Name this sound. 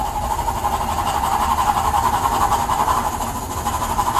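pencil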